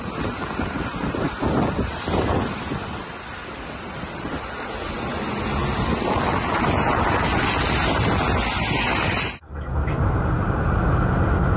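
City road traffic with wind noise on the microphone. About nine and a half seconds in, the sound cuts abruptly to the steadier low drone of road and engine noise inside a car cruising at highway speed.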